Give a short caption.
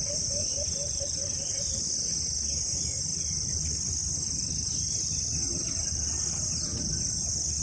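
A steady, high-pitched chorus of crickets and other insects.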